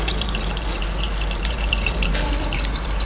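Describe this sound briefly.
Water trickling and dripping steadily from a USB mini fish tank's tap-shaped spout back into the tank as its small pump circulates the water.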